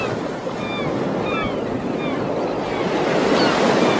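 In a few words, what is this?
waves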